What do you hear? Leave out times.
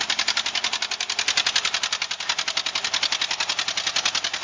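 Mauldin 1500 asphalt paver's engine running as the machine is driven, a steady, rapid, loud clatter.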